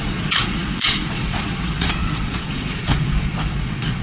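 Hand hoe striking and scraping through stony soil: three sharp knocks in the first second, the third the loudest, then fainter taps and scrapes.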